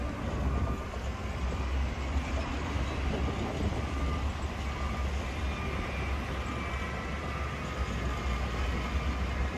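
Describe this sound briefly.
Bulldozer working: its diesel engine rumbling steadily under load while the steel crawler tracks clank and squeal as it pushes dirt.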